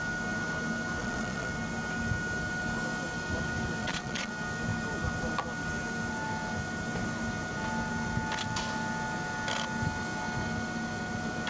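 Diesel passenger train standing at the platform with its engines idling: a steady low hum under a steady high whine, with the murmur of passengers' voices and a few sharp clicks and knocks.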